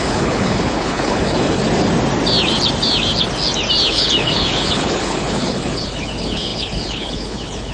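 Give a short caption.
Seaside ambience.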